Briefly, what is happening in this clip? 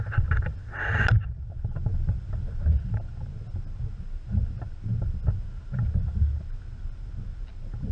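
Wind buffeting the microphone and water moving around a small open boat, a choppy low rumble, while a hooked fish is fought on a bent rod.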